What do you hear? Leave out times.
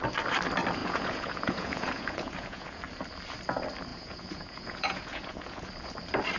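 Mud crab curry bubbling and simmering in a wok, a steady crackling hiss, with a few sharp clicks of a ladle against the pan.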